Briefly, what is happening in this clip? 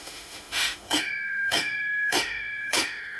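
Big hammer striking the steel tailshaft of a Holden Commodore held in a vise, to knock the shaft apart at the centre bearing.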